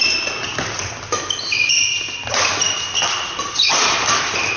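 Badminton doubles rally: several sharp racket hits on the shuttlecock, spaced a half second to a second or so apart, among many short high-pitched squeaks of court shoes on the hall floor.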